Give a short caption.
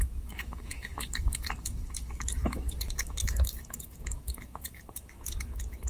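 Micro-size Chihuahua puppy licking and chewing a loaf of wet dog food: a dense, irregular run of small smacking clicks, over a steady low rumble.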